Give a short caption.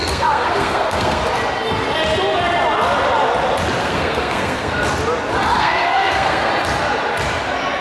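Basketball bouncing on a gym floor, with players' voices and footsteps in a large hall.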